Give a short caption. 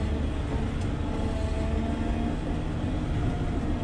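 Caterpillar 120K motor grader's Cat C6.6 six-cylinder diesel engine heard from inside the cab, working while the blade grades gravel. Its pitch rises and falls several times as engine speed and load change.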